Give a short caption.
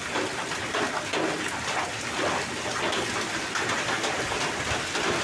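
Irregular light clicks and taps as a thin rod is poked into a handheld motorcycle brake master cylinder to push its piston, over a steady background hiss.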